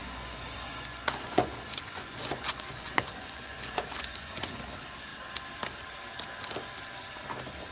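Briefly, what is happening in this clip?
Metal kitchen tongs clicking and clinking against the pot and the shells of boiling crabs, a long run of irregular sharp clicks over a steady hiss.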